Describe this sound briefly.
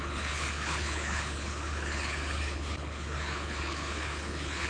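Electric motor and gears of a Kyosho Mini-Z RC car whining over a steady hiss and low hum.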